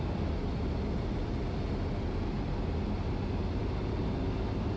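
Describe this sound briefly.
Skyranger microlight's Rotax 912 flat-four engine and propeller running steadily, mixed with airflow noise in the open cockpit, on final approach to land.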